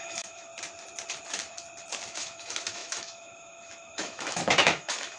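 Scissors snipping across the top of a potato chip bag, a run of small clicking cuts, followed about four and a half seconds in by a louder rustle as the cut bag is handled.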